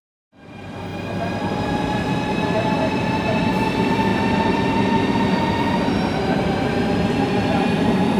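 EP2K passenger electric locomotive with its train approaching: a steady low rumble with a whine of several high tones above it, slowly getting louder. It fades in about half a second in.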